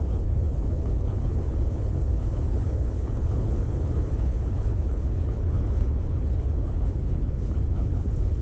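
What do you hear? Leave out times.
Surf breaking on a sandy beach, a steady low roar with a faint hiss above it.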